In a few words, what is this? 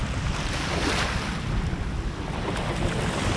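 waves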